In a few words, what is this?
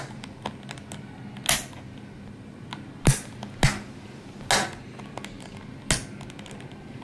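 clicks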